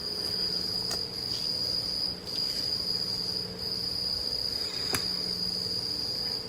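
A cricket chirping in a high, steady trill that breaks off briefly twice.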